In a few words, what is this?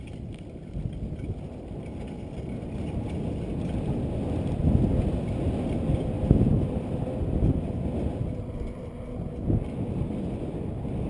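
bicycle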